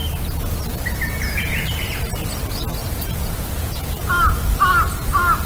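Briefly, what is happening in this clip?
Lesser cuckoo (hototogisu) calling among the scattered calls and chirps of several other wild birds.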